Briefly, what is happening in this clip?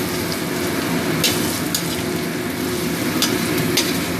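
Metal spatula stirring and scraping diced carrots, shallots and garlic around a stainless steel wok, with irregular sharp clicks as it strikes the pan, over a steady sizzle of the vegetables frying in hot oil.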